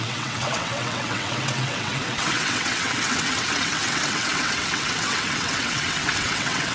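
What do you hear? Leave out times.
Sauce sizzling in a frying pan as it is stirred with a wooden spatula: a steady frying hiss.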